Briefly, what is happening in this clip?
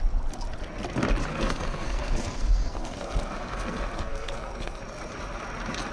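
Electric scale RC crawler truck driving over rock: a faint motor and gear whine.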